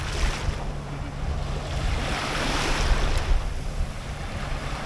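Wind buffeting the microphone as a low rumble over small waves washing on a sandy shore, the wash swelling about two seconds in.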